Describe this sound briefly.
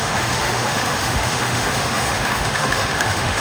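Running water trickling and splashing steadily without a break.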